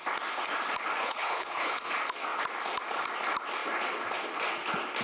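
Audience applauding: dense clapping from many hands that thins out near the end.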